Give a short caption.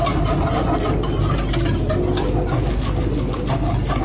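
Wire whisk stirring semolina in milk in a stainless steel pot as it starts to thicken: faint, irregular clicks and scrapes of the wires against the pot.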